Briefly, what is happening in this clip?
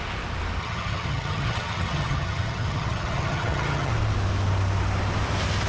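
Traffic on a rain-flooded road.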